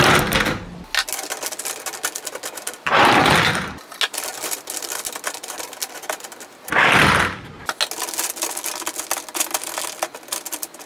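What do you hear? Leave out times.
A run of short household handling noises: clicks, clinks and clatter.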